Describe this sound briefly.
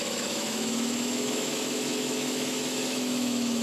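The diesel engine of a Mahindra Blazo BS6 truck runs.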